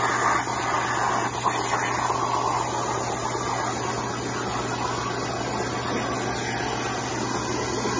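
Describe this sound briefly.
Hypertherm 65XP plasma cutter's torch cutting steel sheet on a CNC table: a steady loud hiss of the air-plasma arc.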